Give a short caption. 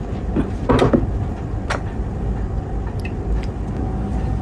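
Kitchen utensils being handled: a few light clicks and knocks.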